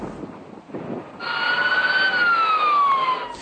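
Police car siren wailing: one slow tone that climbs slightly, then glides down, starting about a second in and stopping just before the end.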